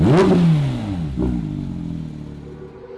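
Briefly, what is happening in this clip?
Porsche 992 GT3's 4.0-litre flat-six with a Fi Exhaust valved catback, revved in place: six sharp blips, each rising quickly and dropping back. The exhaust valves are open for the later blips.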